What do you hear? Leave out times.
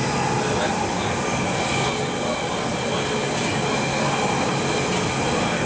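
Interior running noise of a London Underground 1992 Stock train at speed: a steady rumble of wheels on rail with a continuous high whine from the traction equipment.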